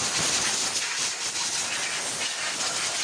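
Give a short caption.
Hand-held compressed-air blow gun hissing steadily as it blows over a truck's diesel engine during engine cleaning.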